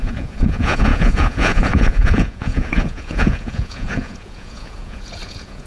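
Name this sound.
footsteps and splash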